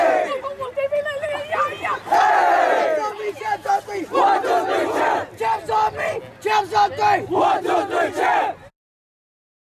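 A team of 13-and-under youth football players shouting together in a huddle chant: first a loud group yell, then a quick run of short rhythmic shouted bursts. It cuts off suddenly near the end.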